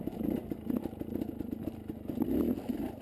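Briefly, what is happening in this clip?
Dirt bike engine revving in repeated bursts as the throttle is opened and closed over rough rocky ground, with the clatter and knocks of the bike jolting over stones.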